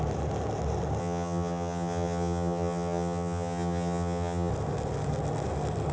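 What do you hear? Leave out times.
Stick-welding (SMAW) arc of a 3/32-inch E6010 rod burning on 2-inch schedule 80 carbon steel pipe: a steady, continuous crackle with a low hum underneath.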